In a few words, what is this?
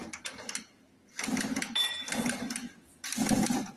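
seed planter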